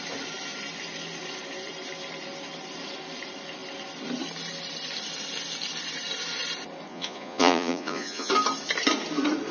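Steady sizzling hiss of hot oil with popcorn kernels in an aluminium pressure cooker, louder for about two and a half seconds from about four seconds in, then cutting off. After that come several metal clanks and knocks as the pressure cooker's lid is fitted back on and its handle brought over.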